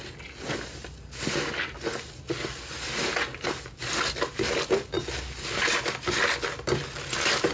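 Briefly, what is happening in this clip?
Slime squeezed and pressed by hand.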